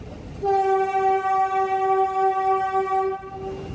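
Kolkata Metro train's horn sounding one long steady blast of about three seconds, starting about half a second in, over the low rumble of the train running through a tunnel.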